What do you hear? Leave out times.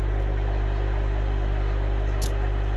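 Steady low hum of aquarium pump equipment with a continuous wash of bubbling water from an airstone in a large fish tank.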